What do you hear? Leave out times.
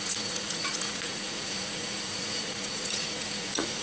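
Low steady electrical hum with a few faint clicks and light taps.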